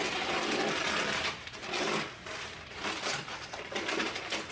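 Hands rustling and unwrapping bundled clothing packaging inside a cardboard box: a long stretch of rustling at the start, then shorter rustles every second or so.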